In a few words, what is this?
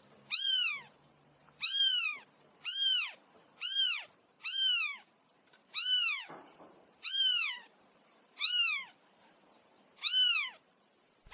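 cat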